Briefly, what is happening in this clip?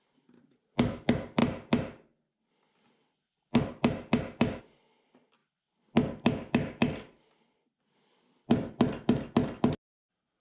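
A hammer tapping glued wooden ladder parts together on a workbench.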